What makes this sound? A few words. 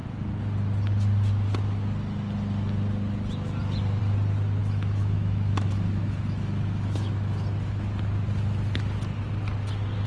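tennis ball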